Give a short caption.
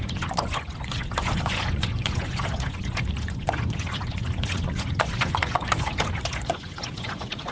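Canoe paddle strokes through the water: the blade dipping and pulling.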